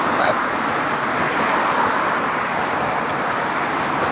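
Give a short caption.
Steady road traffic noise from cars passing on the bridge roadway.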